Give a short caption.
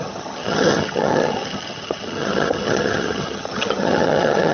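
Snowshoe footsteps crunching unevenly through deep snow, with scattered sharp clicks and rustles.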